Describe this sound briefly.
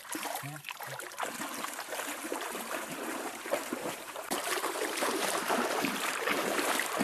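A person wading in a shallow, muddy stream, kicking a leg hard through the water.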